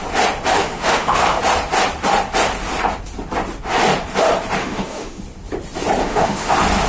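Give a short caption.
Thick camp-bed fabric being handled and smoothed flat on a carpet.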